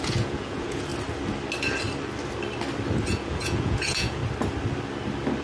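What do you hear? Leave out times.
Metal cutlery clinking and scraping against a plate and a paper noodle cup in scattered strokes.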